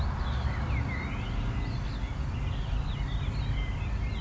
Soundscapes > Nature
20250611 6h Marata de matí
Recording of a dawn ambience in Marata, right where I used to live. That day I woke up early to capture morning sounds including a relatively quiet dawn chorus, but which includes multiple species. Shortly after the recording was made, I moved into a new place, so I wanted to get the recording done before I left. The recording was made on 11/6/2025, at around 6h.
Marata, spring, dawn-chorus, dawn, ambience, field-recording, birds, nature